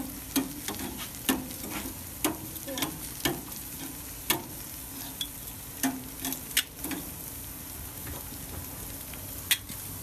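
Vegetable slices sizzling on a hot gas grill, with tongs clicking and scraping against the metal grates many times at an uneven pace as the slices are turned; the sharpest click comes near the end.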